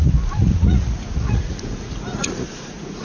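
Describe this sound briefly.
A flock of geese honking repeatedly in the background, many short overlapping calls, over a steady low rumble.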